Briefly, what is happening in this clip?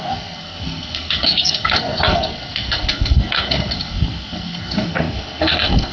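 Irregular light tapping and scratching, some taps coming in quick clusters, from a small bird working at a cardboard milk-carton feeder.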